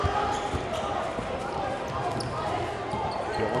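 Basketball bouncing on a hardwood gym floor during live play, with a low murmur of crowd voices echoing in the gym and a few short knocks.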